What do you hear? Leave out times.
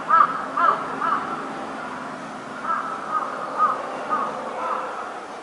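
A crow cawing: a run of about five caws.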